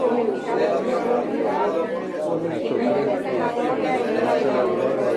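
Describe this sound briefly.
Congregation reading a Bible verse aloud together in Spanish: many voices overlapping in a large, echoing hall.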